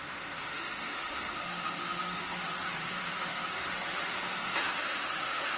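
Walita countertop blender running steadily, blending a jug of liquids (milk, oil, eggs and water).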